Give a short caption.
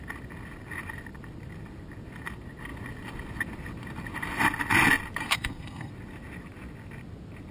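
Dry hay rustling and crackling in irregular bursts as a rabbit noses through it close to the microphone.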